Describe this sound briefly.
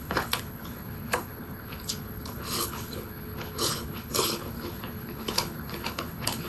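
Close-up eating sounds: someone chewing and biting food, with irregular crisp clicks and crunches.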